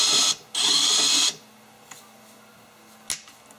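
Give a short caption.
Makita cordless drill spinning the helix looper's threaded shaft: three short trigger pulls.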